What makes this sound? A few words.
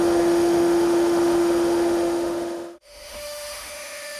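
rotary tool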